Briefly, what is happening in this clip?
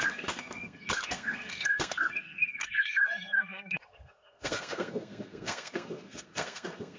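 Rapid volley of shotgun fire from several guns at flying ducks.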